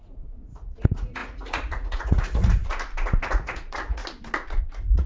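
Audience applauding with many quick hand claps, starting about a second in.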